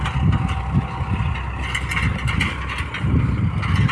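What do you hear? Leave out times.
Farmtrac 60 PowerMaxx 55 hp tractor engine running under load while pulling an 18-disc harrow set fully open, heard from a distance, with uneven low rumbling.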